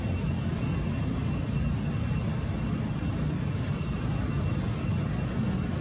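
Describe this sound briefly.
Steady low rumble of outdoor background noise, with faint thin high tones held steady over it.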